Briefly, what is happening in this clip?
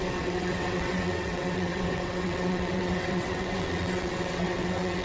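A diesel-electric freight train running steadily: an even rushing noise under a constant low engine hum.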